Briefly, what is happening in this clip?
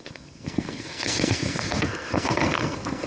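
Stiff plastic sack of dry cat food being handled, crinkling and crackling in irregular bursts.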